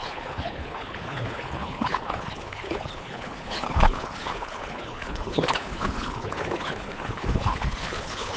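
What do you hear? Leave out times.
Sea water lapping and sloshing against a rocky shore.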